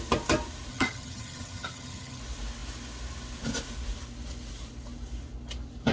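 A few sharp, separate clicks and taps of a spoon on a salt container and pan while seasoning is added, most of them in the first second. Underneath is the faint sizzle of rice and vegetables cooking in a frying pan, over a steady low hum.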